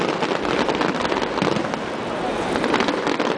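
Aerial fireworks bursting overhead: a continuous rapid run of pops and bangs from many shells going off at once.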